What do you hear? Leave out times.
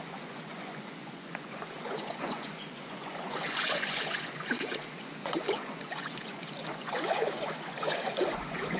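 Irregular sloshing and splashing of shallow water, with scattered light knocks and rustles, as an angler moves through the flats.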